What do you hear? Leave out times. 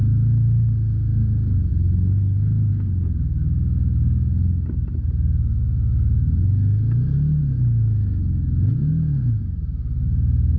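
Side-by-side UTV engine running under load on a muddy trail.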